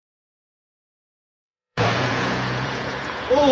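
Two seconds of dead silence, then steady outdoor background noise with a low hum. A short shouted voice comes near the end and is cut off suddenly.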